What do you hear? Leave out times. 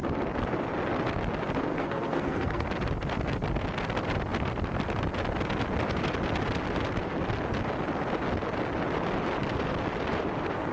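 Steady wind noise buffeting the microphone of a motorcycle under way, with the bike's running and road noise underneath.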